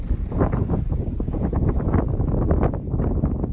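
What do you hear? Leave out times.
Strong gusty wind, about 20 knots gusting to 30, buffeting the microphone.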